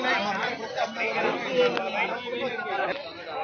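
Several men talking over one another: continuous chatter of voices.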